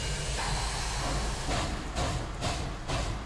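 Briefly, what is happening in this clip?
Baldwin 2-8-2 steam locomotive hissing steam over a steady low rumble.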